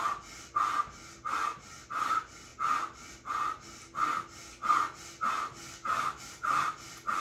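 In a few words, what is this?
breathing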